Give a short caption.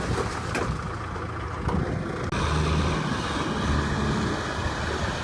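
Kubota tractor's diesel engine running steadily as it drives a rear rotary tiller through wet paddy mud.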